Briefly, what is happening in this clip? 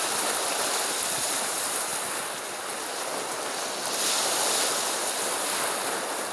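Sea surf washing onto the shore: a steady wash of water.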